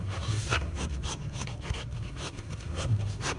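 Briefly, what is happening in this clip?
Labrador retriever panting while mouthing and chewing a knitted rope plush toy.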